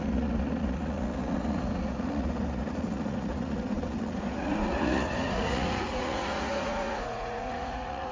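Modified pickup truck engine running loud and steady, then revving hard about halfway in and held at high revs with a step down in pitch, fading near the end. This is a truck doing a burnout.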